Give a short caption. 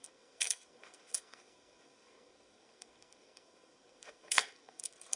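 Nickels clinking against each other as a handful is sorted and laid out coin by coin.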